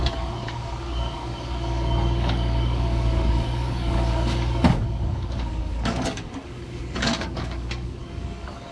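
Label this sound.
backhoe loader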